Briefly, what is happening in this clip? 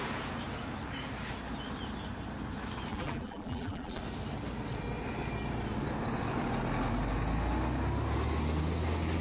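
Motorway traffic noise: vehicles passing.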